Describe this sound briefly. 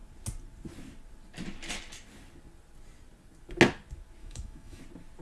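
Plastic Lego pieces being handled and pressed together.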